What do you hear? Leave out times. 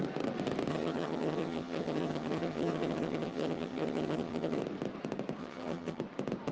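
Stage fireworks crackling.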